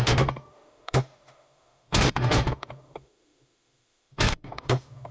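Shotguns firing at teal flying over decoys: a rapid volley of about seven shots from more than one gun. The three loudest shots come about two and a quarter seconds apart.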